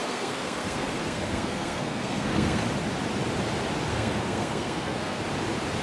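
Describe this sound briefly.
Ocean surf washing into a rocky cove, a continuous wash of breaking waves and foaming water over boulders.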